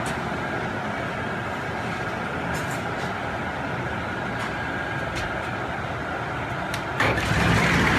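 Automated airport people-mover tram giving a steady hum while stopped at a station. About seven seconds in, its sliding doors open with a sudden louder rush of noise that lasts about two seconds.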